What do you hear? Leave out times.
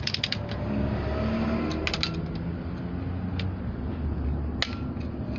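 Metallic clicks and short ratcheting rattles from a Red Ryder lever-action BB gun being handled and cocked.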